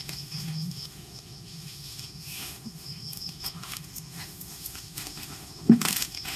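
Steady insect chirring, a high, evenly pulsing note, with faint rustling of plastic sheeting being handled. A single sharp click about five and a half seconds in is the loudest sound.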